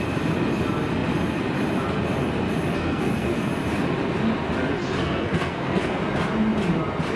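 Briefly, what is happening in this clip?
Freight train of bogie tank wagons rolling past: a steady rumble of wheels on rail.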